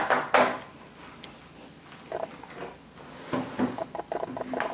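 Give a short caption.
Cycling-shoe SPD cleats scraping and knocking against an exercise bike's pedals in several short clacks as the rider tries to clip in.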